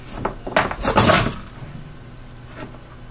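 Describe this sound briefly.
Tools and objects being handled and set down on a workbench: a run of short knocks and clatters.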